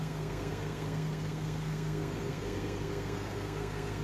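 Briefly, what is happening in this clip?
Kubota MU5502 tractor's four-cylinder diesel engine running steadily under load while it drives a mud rotavator through a flooded paddy field, heard from the driver's seat. The engine note holds even throughout, with no revving.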